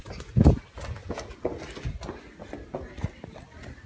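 Irregular thumps and knocks of hurried footsteps and a phone jostled in the hand, loudest twice in the first second and then lighter clicks.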